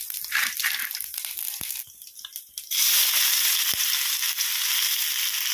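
Cumin seeds crackling in hot oil in a kadhai, with scattered clicks and brief spits. About two and a half seconds in, chopped onion goes into the oil and a loud, steady sizzle starts and keeps on.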